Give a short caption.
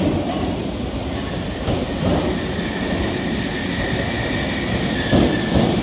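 Merseyrail Class 507 electric multiple unit approaching through the tunnel into an underground platform, growing steadily louder.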